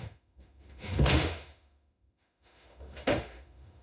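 Skateboard landing and rolling on a wooden mini ramp and concrete garage floor: a short clack at the start, then two loud impacts of board and wheels, about a second in and a little after three seconds in.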